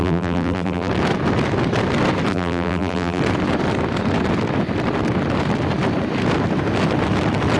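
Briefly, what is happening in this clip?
Steady wind rushing over the microphone on a moving motorcycle, mixed with the bike's engine and road noise.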